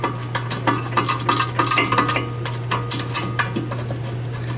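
Rapid small clicks, clinks and scraping of a steel caliper bracket bolt being worked and threaded by hand into a Honda Civic's rear brake caliper bracket.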